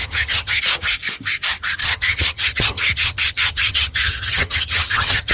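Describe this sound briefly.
Bare hands and forearms rubbed quickly against each other close to a microphone.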